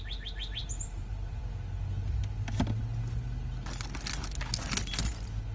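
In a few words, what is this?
bird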